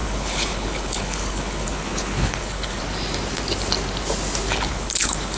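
Close-miked chewing and mouth sounds of a person eating the last few grains of fried rice: soft scattered clicks, with two louder sharp mouth sounds near the end.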